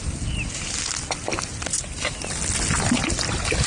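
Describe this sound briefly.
Wet mud squelching and sloshing as a person wades through it and digs into it with bare hands.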